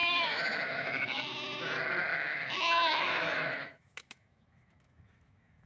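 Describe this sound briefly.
Livestock bleating.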